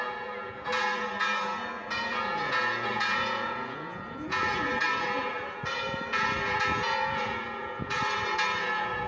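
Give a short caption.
Several church-tower bells swung full circle together in the Spanish volteo style, their strokes coming thick and overlapping into a continuous loud peal.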